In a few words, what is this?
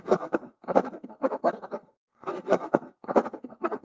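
pen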